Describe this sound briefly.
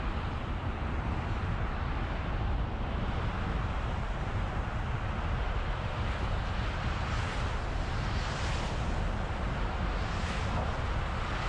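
A car driving along the road: steady tyre and engine noise.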